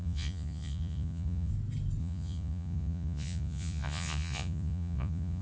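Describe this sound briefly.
Gift packaging handled by hand: scattered soft paper rustles and a few light clicks as a folded instruction sheet is handled.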